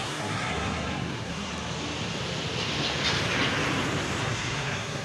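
Street traffic: a vehicle engine running steadily, with a louder swell of road noise about three seconds in as a vehicle passes.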